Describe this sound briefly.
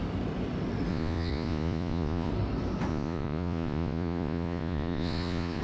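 Brushed electric motor and drivetrain of a DEERC 9300 1/18 RC truck whining, the pitch rising and falling again and again as the throttle is worked, over a steady low rumble.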